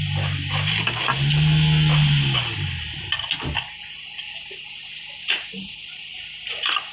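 Sharp metal clicks and taps as clutch pedal parts (clevis pin, pushrod, master cylinder and bracket) are handled and fitted together, the loudest click a little past halfway. Under the first half an engine hums, rising in pitch and then fading away by about four seconds in.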